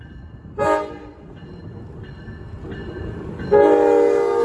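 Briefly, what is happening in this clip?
Horn of an Amtrak Siemens Charger SC-44 passenger locomotive sounding for a grade crossing.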